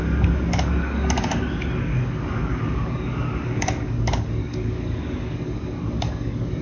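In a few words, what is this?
keyboard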